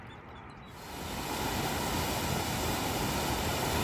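Water pouring over a concrete canal gate, a loud steady rushing that comes in about a second in, after a stretch of faint background.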